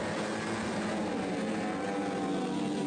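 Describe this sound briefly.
Several 125cc four-stroke underbone race motorcycles running at high revs, their engine notes overlapping and rising and falling as they race past.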